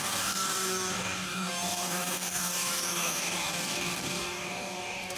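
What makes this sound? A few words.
kart engine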